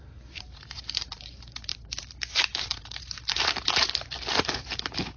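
Foil booster pack wrapper crinkling as it is drawn from the box and torn open: a run of crackly rustling and tearing that grows louder in the second half.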